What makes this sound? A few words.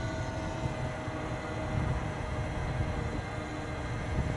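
vehicle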